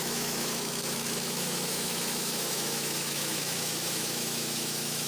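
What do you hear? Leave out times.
Remote-controlled tracked lawn mower running steadily as it cuts through tall grass and brush.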